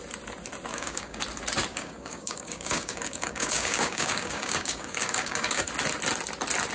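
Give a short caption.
Black plastic poly mailer bag crinkling and rustling as hands handle it and pull it open, with irregular sharp crackles and snaps.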